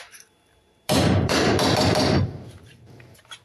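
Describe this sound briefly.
Hammer blows on the top of a timber patio post where it meets the beam.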